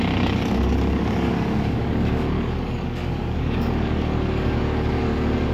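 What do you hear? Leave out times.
Cummins ISB Euro 5 turbo diesel of a BMC Procity city bus, heard from inside the passenger cabin while the bus drives.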